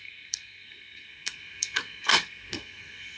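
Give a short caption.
Hands handling a Lego brick model.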